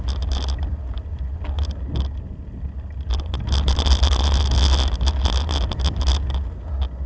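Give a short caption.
A bicycle rolling along a gravel track: the tyres crunch and rattle over loose stones, with many small clicks over a deep, constant rumble from vibration and wind on the bike-mounted microphone.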